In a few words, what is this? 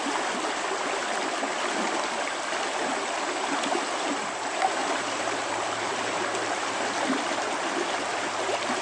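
stream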